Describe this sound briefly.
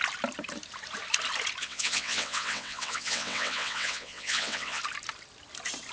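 Water sloshing and splashing in a stainless-steel basin as hands rub and rinse raw chicken gizzards, with drips and trickles throughout.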